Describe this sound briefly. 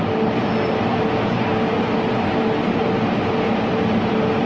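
Steady hum and drone inside a stationary MTR M-Train metro car standing at a platform, with a constant pitched tone over an even noise.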